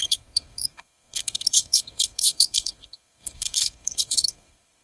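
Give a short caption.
A short falling call over a low hum.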